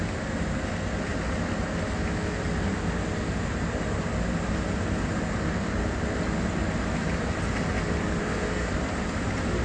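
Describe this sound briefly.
Ready-mix concrete mixer truck's diesel engine running steadily, a loud constant noise with a low rumble.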